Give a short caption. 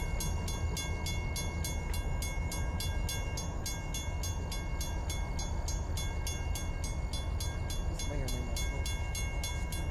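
Grade-crossing bell ringing steadily at the flashing crossing.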